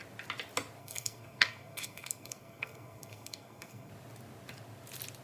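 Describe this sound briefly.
Scattered light plastic clicks and scrapes from a clear plastic scoop and tub, as raw minced meat is scooped into a plastic slow-feeder dog bowl, over a faint steady hum.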